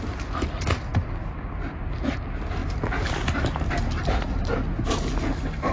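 Wolfdogs panting and scuffling against each other as one mounts the other, with a short whine near the end.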